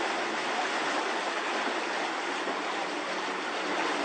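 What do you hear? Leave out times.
Steady, even rushing noise with no distinct events, like the background hiss of an outdoor recording.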